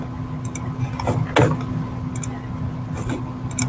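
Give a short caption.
Scattered sharp clicks and light knocks of a computer mouse in use, some in quick pairs.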